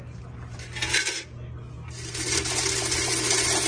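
Coins clinking and rattling in a vending machine coin box as it is taken out and handled: a brief clatter about a second in, then steady jingling from about two seconds in.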